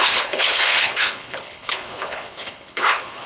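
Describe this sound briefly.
A metal fork scraping food off a flexible plastic cutting mat and tapping against a plate, in a series of short, sharp scrapes and clicks.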